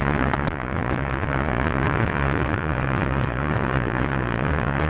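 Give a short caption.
Yamaha TDM parallel-twin motorcycle engine running under way on the road, its low note rising and falling a few times with throttle and speed, under heavy wind rush over the camera microphone.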